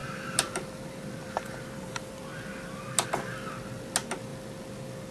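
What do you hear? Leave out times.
Clicks of a monitor's control buttons being pressed to bring up and step through its input-selection menu.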